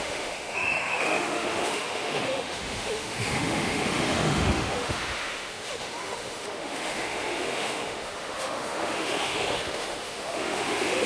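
Small sea waves washing onto a pebble shore: a steady hiss that swells and fades every few seconds, with faint distant voices.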